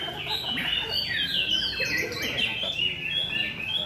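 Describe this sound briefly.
Caged shamas singing: several birds at once, in overlapping runs of clear whistled notes and quick slurs.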